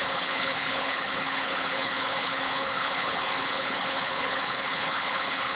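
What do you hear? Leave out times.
Citizen A20 VII Swiss-type CNC lathe thread whirling a screw thread under flood coolant: a steady machine whine with several fixed tones over a dense hiss.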